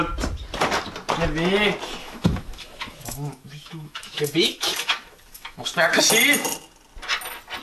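Small hard objects clinking and jingling on a desk, with a bright metallic ringing cluster about five and a half seconds in, among a voice calling "Schau mal!"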